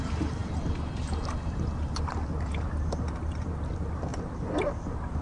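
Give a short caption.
A steady low hum from the boat on calm water, with a few sharp clicks and taps of fishing gear being handled.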